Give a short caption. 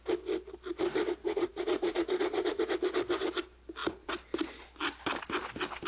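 Rust being scrubbed off rusted metal boot hardware.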